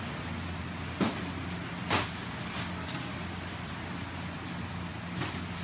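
Steady low machinery hum with a few sharp knocks of plastic crates being handled: two about a second and two seconds in, a softer one past five seconds.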